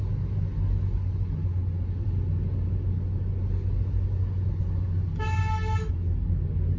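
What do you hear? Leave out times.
Steady low rumble of a car's engine and road noise heard from inside the cabin.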